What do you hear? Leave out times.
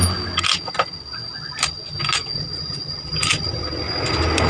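A handful of sharp metal clicks and taps from a motorcycle's engine side cover and its bolts being handled and fitted.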